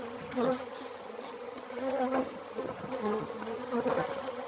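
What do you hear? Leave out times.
A defensive colony of honeybees buzzing in a steady, slightly wavering hum, with bees flying close around the microphone. A few sharp knocks stand out.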